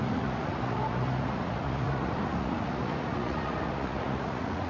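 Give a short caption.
Steady road traffic noise from city streets.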